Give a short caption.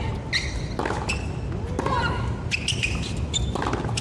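Tennis rally on a hard court.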